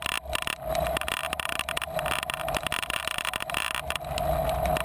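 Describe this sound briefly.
Bicycle riding over a rough dirt-and-grass track: a dense, continuous clatter of knocks and rattles over steady tyre noise, with a steady hum underneath.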